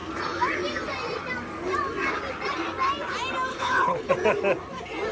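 A group of children's voices chattering and calling out over one another, with a laugh a little past three and a half seconds in.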